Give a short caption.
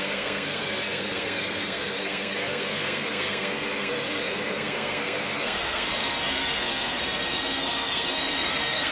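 Four-engine turboprop of a C-130J Hercules running on the ground.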